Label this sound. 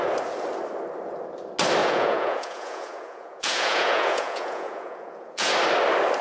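rifle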